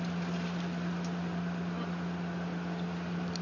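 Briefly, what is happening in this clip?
A steady low motor hum with water sloshing and splashing as a crowd of nurse sharks jostle in the shallows.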